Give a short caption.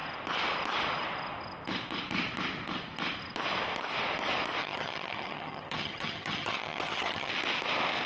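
Soaring Eagle Fighter Mission 40-shot, 500-gram fireworks cake firing: a fast, continuous stream of launch pops and crackling bursts.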